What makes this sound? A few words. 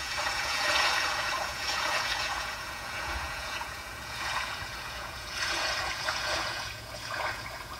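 waves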